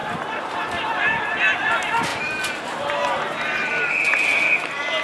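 Players and spectators shouting and calling across a football ground as a tackle is made, with a short high whistle blast near the end.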